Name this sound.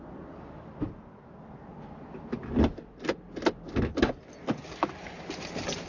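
car door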